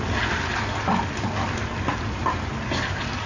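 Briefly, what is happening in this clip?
A steel spoon stirring thick, thickening rava kesari (semolina pudding) in a pan on the stove, knocking and scraping the pan a few times, over a steady cooking sizzle.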